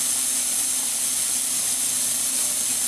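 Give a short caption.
Milling machine cutting a brass gear with a quarter-inch end mill under a coolant spray, roughing out the waste between the spokes: a steady loud hiss over a machine hum whose tones shift a few times.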